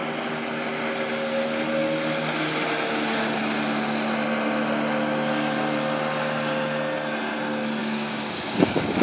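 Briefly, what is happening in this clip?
A small motorboat's engine heard across open water, its note rising and falling as the boat circles and changes speed, with wind on the microphone.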